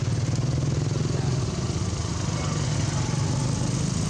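A small engine running steadily nearby, a continuous hum with a fast even pulse. A brief high tone comes in right at the end.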